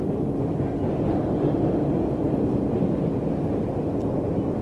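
MBTA Orange Line subway train running at speed, heard from inside the car: a steady rumble of wheels on rail with a faint steady hum.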